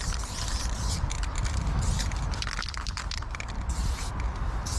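Aerosol spray paint can hissing against a corrugated metal fence, starting and stopping in several strokes, with a run of short spurts about halfway through, over a steady low rumble.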